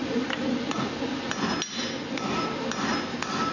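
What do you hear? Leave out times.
Blacksmith's hand hammer striking a red-hot iron rod on an anvil in quick, steady blows. The anvil rings on a high, steady note under the strikes.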